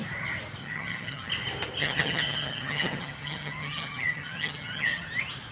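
Birds calling: many short high chirps with a few curving whistled notes, the sharpest call about four seconds in, over a low, even background.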